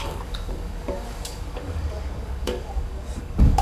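Metal spoons clicking and tapping against plastic soup bowls in scattered light ticks, with a louder knock near the end.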